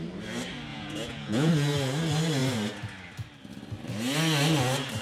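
KTM 250 XC-W single-cylinder two-stroke dirt bike engine revving up and down as it is ridden, its pitch climbing and dropping again and again, with two harder pulls, about one and a half seconds in and about four and a half seconds in.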